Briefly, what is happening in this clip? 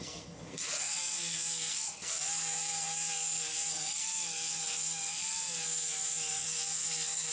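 A small handheld drill whirring on a carved wooden cup in two runs, each spinning up to a steady high whine.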